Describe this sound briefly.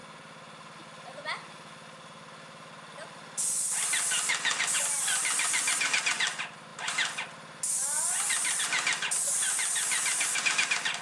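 Airless paint sprayer at work.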